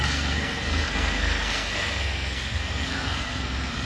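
Small umbrella stroller's plastic wheels rolling over a concrete floor, a steady rattling rumble.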